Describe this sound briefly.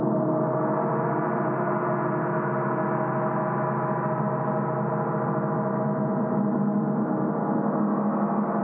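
A large 60-inch symphonic gong sounding in a continuous wash of many overlapping tones, kept going without separate strikes.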